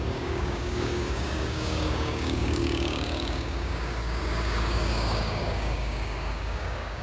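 Steady low rumble of road traffic mixed with the distant whine of a twin-engine jet airliner descending to land.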